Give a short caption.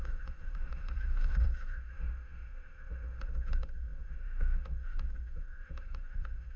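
Downhill mountain bike ridden fast over rock and heath: wind rumble on the helmet-mounted camera's microphone, with a steady rattle and clicks of the bike's chain and parts over the bumps.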